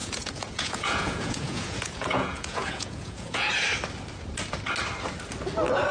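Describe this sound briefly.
Male gang-gang cockatoo cracking and chewing gumnuts with its beak: a long run of sharp, irregular clicks and crunches, broken by a few brief soft sounds from the bird.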